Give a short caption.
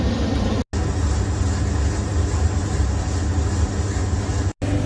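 Diedrich coffee roaster running: a steady machine hum from its motors and fan, broken by a few short dropouts.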